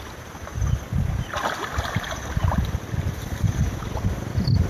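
Soft, faint sloshing of shallow muddy water as hands grope along the stream bottom for fish, with light wind on the microphone.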